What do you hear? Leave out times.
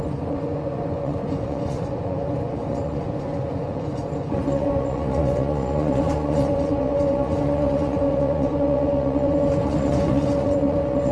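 MAN SL202 CNG city bus under way at a steady speed.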